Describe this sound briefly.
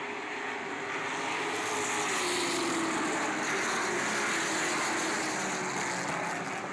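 A pack of race cars running on an asphalt short-track oval. The engines are loud, and their pitch rises and falls as the cars come through the turn and past the grandstand.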